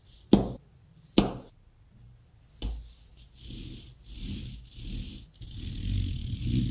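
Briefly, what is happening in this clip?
Small neodymium magnetic balls clicking sharply as they snap together against one another.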